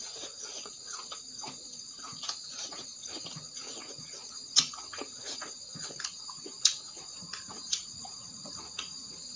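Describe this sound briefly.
Eating by hand from a steel plate: scattered short clicks and crunches of chewing fiddlehead ferns and rice and fingers gathering food on the plate. Behind them runs a steady high-pitched trill of crickets.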